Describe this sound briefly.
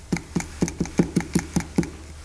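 Fine-tip plastic glue bottle tapping on cardstock as glue is dabbed on in little dots.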